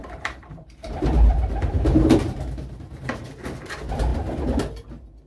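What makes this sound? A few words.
pigeon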